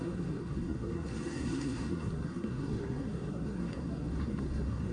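PCC streetcar running along its track, heard from inside the car as a steady low rumble. A brief high-pitched squeal comes about a second in.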